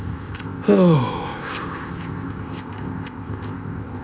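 Glass entrance door pulled open, with a falling groan and a rush of air about a second in, then a sharp click near the end as it swings shut.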